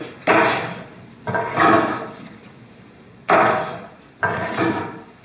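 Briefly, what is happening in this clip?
A series of irregular wooden knocks as wooden blocks are worked into the sled's fence.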